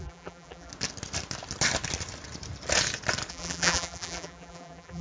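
Foil wrapper of a 2017 Topps Chrome baseball card pack crinkling and tearing as it is ripped open by hand, in about four short bursts starting about a second in.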